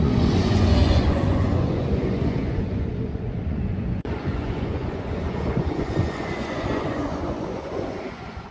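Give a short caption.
Twin-engine wide-body jet airliners on final approach passing low overhead one after another. Each pass is a loud engine roar with a whine that falls in pitch as the plane goes by, over steady road traffic. The sound breaks off abruptly several times between passes.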